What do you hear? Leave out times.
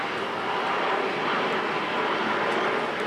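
Jet engine noise from a Boeing 737 MAX 9 with CFM LEAP-1B engines on its landing rollout, loud and steady.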